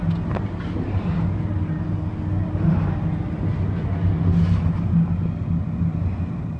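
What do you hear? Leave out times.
Lift car travelling down: a steady low hum and rumble of the ride heard inside the cab.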